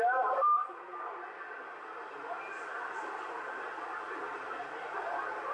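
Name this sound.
radio receiver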